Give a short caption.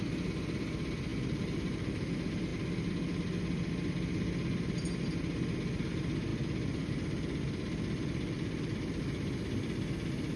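Flatbed tow truck's engine running steadily, powering the winch that drags the crashed box truck back toward the road.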